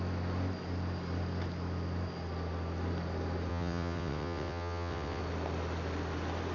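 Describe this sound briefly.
The diesel engine of a MAN F90 35.372 8x8 truck running.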